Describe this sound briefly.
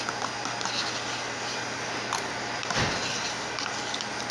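Metal spoon clicking and scraping against a plastic yogurt tub while eating.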